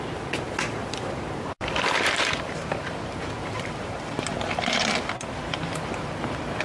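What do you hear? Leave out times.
Lotus leaves rustling and crackling as hands press and arrange them inside a glazed clay jar.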